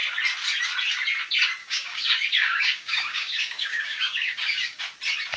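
A flock of small cage birds chattering and chirping all at once, many short high calls overlapping, thinning out near the end.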